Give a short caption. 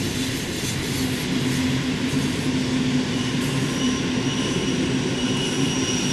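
Rhaetian Railway electric train running past on its track.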